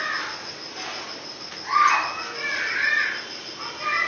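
A bird calling a few times with short arched calls, the loudest about two seconds in, over a faint steady high-pitched tone.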